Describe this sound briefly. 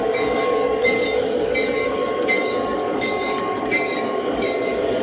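Lionel O-gauge model train running on three-rail track.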